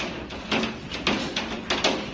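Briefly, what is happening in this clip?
Hailstones pelting window glass: a dense, irregular patter of hard taps and knocks that never lets up, over the steady hiss of the storm.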